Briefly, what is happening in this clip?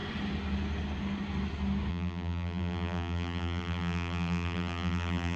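John Deere 4440 tractor's turbocharged six-cylinder diesel running as the tractor drives off and comes back.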